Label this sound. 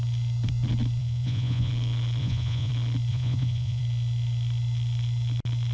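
hard drive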